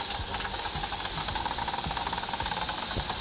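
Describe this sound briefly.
High-pressure drain jetter running: a steady loud hiss of water under pressure over the hum of the pump's engine, with a low drone that comes and goes several times.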